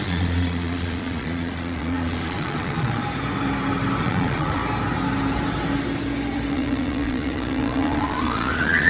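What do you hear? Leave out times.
AMFEC 510 stainless steel paddle blender running with a steady mechanical drone while it discharges a batch of ground meat.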